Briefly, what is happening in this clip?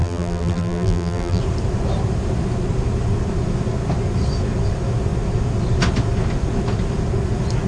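Steady low rumble of a moving passenger train heard from inside its rear car, with three short sharp clicks spread through it.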